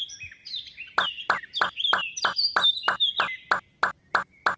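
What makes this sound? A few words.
rain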